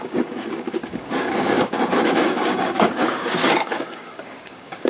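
Cardboard lid of a plastic model kit box being slid off its base, a dry rubbing scrape of cardboard on cardboard with one sharp knock about three seconds in, then quieter handling.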